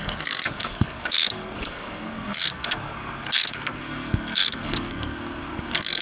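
Socket ratchet clicking in seven short bursts about a second apart, one burst on each back-swing, as it tightens the battery hold-down clamp bolt.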